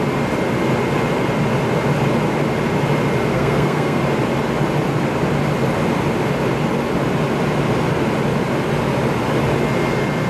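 Air-handling ventilation running steadily: an even rushing hiss over a low hum, with a faint high whine.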